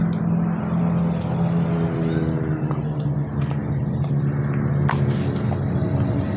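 Cardboard packaging boxes and rubbish being handled: scattered light clicks and taps, with one sharp click about four and a half seconds in, over a steady low hum.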